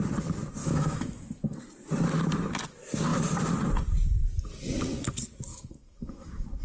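Handling noise: jacket fabric rubbing against the microphone in rough low rumbling surges as the arms work close to it. A few sharp plastic clicks come about two and a half seconds in and again near five and a half seconds in, as the tip-up's spool and flag are handled and set.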